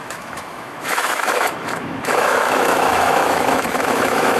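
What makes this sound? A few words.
power drill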